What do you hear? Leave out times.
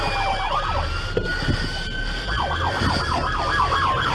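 Police car siren wailing, heard from inside a patrol car: each cycle rises quickly, holds.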